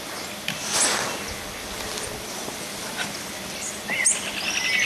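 Wild birds calling in the open: short high chirps, one about a second in and a sharper, louder one about four seconds in. Near the end a rapid, evenly pulsing trill begins.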